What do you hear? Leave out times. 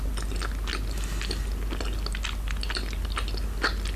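Close-miked chewing and wet mouth sounds of eating creamy cheese gratin and cherry tomato, with many sharp clicks and smacks throughout. A steady low hum runs underneath.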